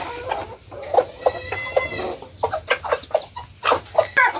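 Chickens clucking: a rooster's short, repeated food-call clucks calling the hen to feed, with one longer, higher drawn-out call about one and a half seconds in.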